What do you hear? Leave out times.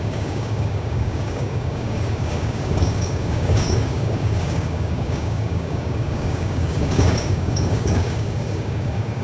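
Inside a 2011 NABI 40-SFW transit bus: its Cummins ISL9 inline-six diesel and drivetrain run with a steady low rumble.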